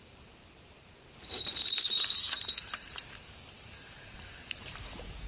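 Homemade bite alarm on a bottom fishing rod going off for about a second, a high ringing tone with metallic jangling, signalling a bite. A few light clicks follow.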